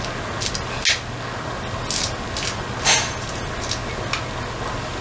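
Straight razor scraping along the edge of a beard in a few short, brief strokes, the sharpest about a second in.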